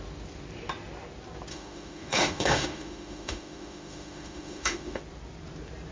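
A metal ladle clinking against a stainless-steel saucepan while thick chocolate cream is scooped out: a few light clicks, the loudest pair about two and a half seconds in.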